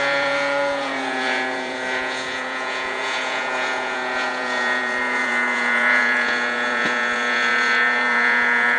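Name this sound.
model airplane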